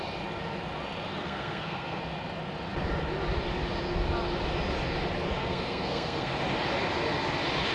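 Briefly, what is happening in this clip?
Jet engines of an Airbus A320-family airliner taxiing at low thrust.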